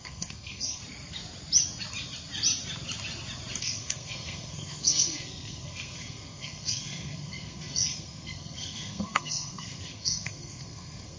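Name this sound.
bird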